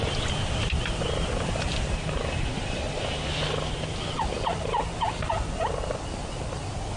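Wild turkeys calling softly: low purrs and clucks, then a quick run of short, rising yelp-like notes about three and a half to five and a half seconds in.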